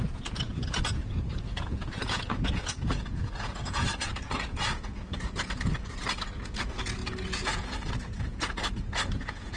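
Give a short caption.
A screwdriver scraping and prying at the rusty iron parts of an antique scale, with irregular metal clicks and clinks against the metal pan and small chain links jangling, over a low steady rumble.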